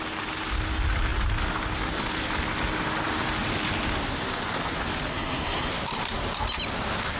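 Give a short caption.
A Honda CR-V driving slowly up on a slushy road, with quiet engine rumble and wet tyre hiss.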